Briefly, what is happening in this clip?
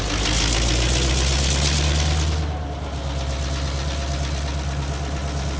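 EMD diesel-electric locomotive engine running loudly as the freight train pulls away.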